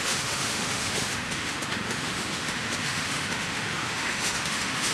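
Dry leaf litter crackling and rustling in many small irregular clicks as macaques scuffle over it, over a steady outdoor hiss.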